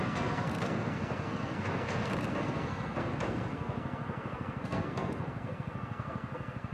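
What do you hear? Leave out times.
A train running past with a steady rumble, its wheels clicking over rail joints.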